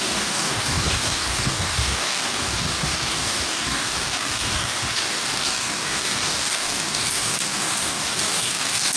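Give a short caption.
Heavy rain falling on standing water, puddles and foliage.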